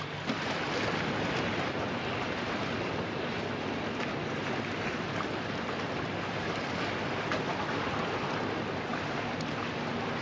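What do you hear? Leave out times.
A boat engine running steadily at low revs, under a constant hiss of wind and water.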